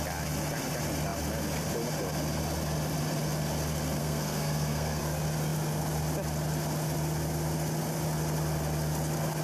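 Kubota Pro688Q combine harvester's diesel engine running steadily, with a constant hum over a low throb that pulses about once a second. A faint higher steady tone joins about seven seconds in.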